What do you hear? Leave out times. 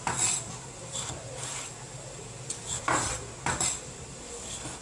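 Chef's knife slicing cherry tomatoes on a wooden cutting board.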